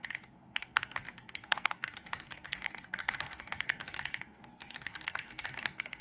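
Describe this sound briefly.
Fast, continuous typing on a KBDFans Tiger80 mechanical keyboard with lubed Ashkeebs Auralite switches, a polycarbonate plate, no case foam, a tempest tape mod and PBT keycaps. It gives a dense stream of fairly high-pitched key clacks, broken by a few brief pauses.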